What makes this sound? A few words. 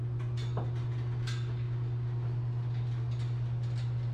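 goat pen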